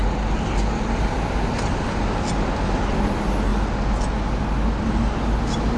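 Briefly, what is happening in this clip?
Steady city road-traffic noise with a heavy low rumble, heard from a moving bicycle.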